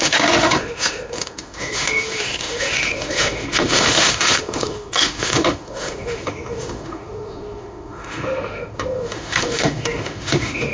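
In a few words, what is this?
onion peeling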